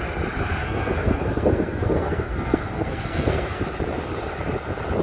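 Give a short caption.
Caterpillar hydraulic excavator's diesel engine running steadily as it digs, a continuous low drone with scattered irregular knocks.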